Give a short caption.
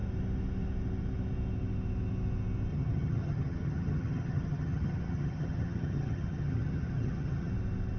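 Daewoo BH117H coach's diesel engine running steadily at cruising speed, heard from inside the bus cabin: an unchanging low drone with road noise.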